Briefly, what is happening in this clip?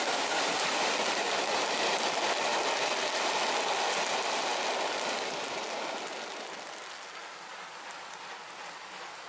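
Steam train hauled by two GWR 0-6-0 pannier tank locomotives passing under a bridge in heavy rain.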